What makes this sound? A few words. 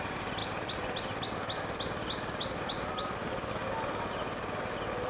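bird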